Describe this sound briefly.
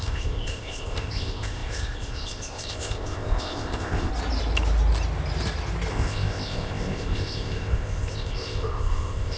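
Outdoor ambience: small birds chirping on and off over a steady low rumble.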